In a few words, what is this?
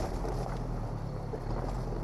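4WD vehicle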